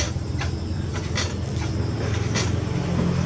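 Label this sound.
potter's wheel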